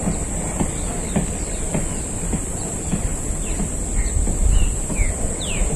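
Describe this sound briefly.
Outdoor rural ambience: birds give short falling chirps now and then over a steady high-pitched hiss.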